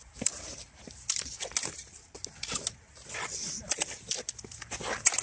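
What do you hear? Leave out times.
LK Chen Han sparring swords clacking against each other and against protective gear in quick, irregular strikes during free sparring, with scuffing on the ground between exchanges.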